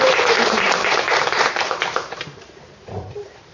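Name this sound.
applause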